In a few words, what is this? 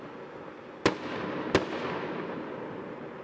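fireworks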